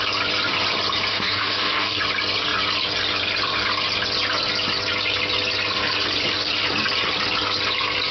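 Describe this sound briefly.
Aquarium filter running: a continuous trickling, dripping splash of water over a steady low hum.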